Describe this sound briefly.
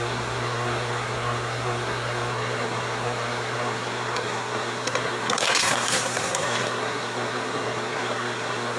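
Electric desk fan switched on with a click, its motor humming as the blades spin up to a steady whir.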